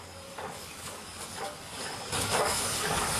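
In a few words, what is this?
steam locomotive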